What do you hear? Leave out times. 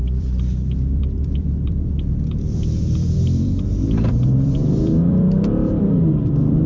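BMW M3 F80's twin-turbo inline-six with an M Performance exhaust, heard from inside the cabin: a quick series of throttle blips while stationary.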